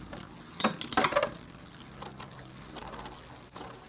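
Two metal-wheel Beyblades, Lightning L-Drago 100HF and Poison Zurafa S130MB, clashing in a clear plastic stadium. There is a quick cluster of sharp metal-on-metal hits about a second in, then lighter ticks as the tops spin on across the plastic floor.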